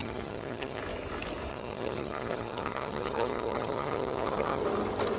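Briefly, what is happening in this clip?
Garden-railway rolling stock running past on the track: a steady rolling rattle of small wheels with many light, irregular clicks as they cross the rail joints.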